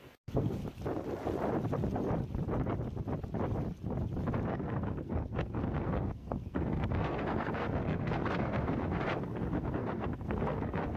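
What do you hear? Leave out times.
Wind buffeting the microphone over the wash of choppy river water.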